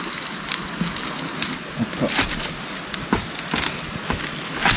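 Kitchen knife chopping green onions on a thin cutting board: a few scattered taps, the loudest near the end, over a faint steady hiss.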